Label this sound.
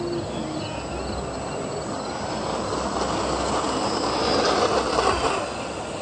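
RC plane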